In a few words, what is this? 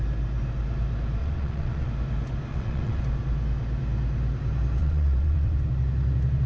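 truck engine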